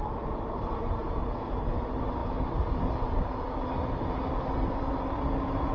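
Fat 26 x 4 inch e-bike tires humming steadily on pavement while rolling at speed, the hum edging up in pitch as the bike speeds up, over a low rumble.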